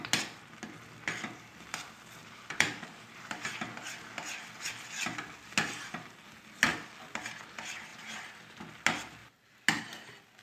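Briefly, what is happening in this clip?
Thick flour-and-water dough being stirred and scraped in a stainless steel pot over the heat, with irregular clicks and knocks of the utensil against the pot over a steady hiss. The dough is being cooked until it pulls away from the bottom of the pot.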